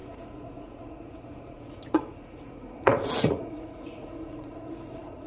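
A hand mixing flour and water in a plastic bowl to make puri dough, with a glass mug handled over the bowl. There is a sharp knock a little over two seconds in and a louder short clatter about three seconds in, over a faint steady hum.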